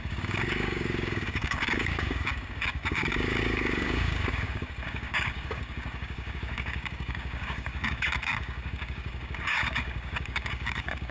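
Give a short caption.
Suzuki DR650 single-cylinder engine running at low speed.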